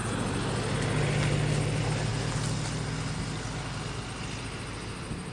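A steady engine-like hum with a noisy wash over it, swelling about one and a half seconds in and then slowly fading.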